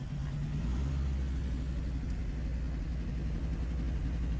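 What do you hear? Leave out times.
A car engine idling steadily, a low even rumble.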